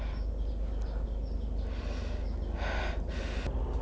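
A person breathing close to the microphone while walking, several short breaths, over a steady low rumble.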